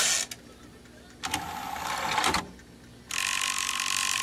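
An ASTAR DVD player's disc drive mechanism running: small motors whine and plastic gears grind in two spells of about a second each, with a click between them. It doesn't sound great, a sign of a worn, struggling mechanism.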